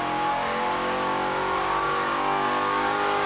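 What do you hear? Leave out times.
Carbureted 401-cubic-inch small-block Chevy stroker V8 running on an engine dyno.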